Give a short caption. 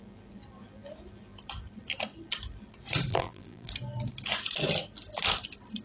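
Utility knife blade cutting and scraping into a cardboard cigarette pack.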